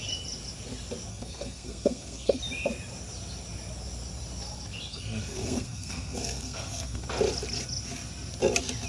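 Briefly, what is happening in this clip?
Tilapia being scaled against a boti, the curved floor-mounted blade.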